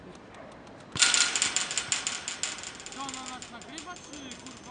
Saint-Gilles, Belgium - Game of football
The sound of the boys playing football in the park. Recorded with Audio Technica BP4029 and FOSTEX FR-2LE.
België - Belgique - Belgien, European Union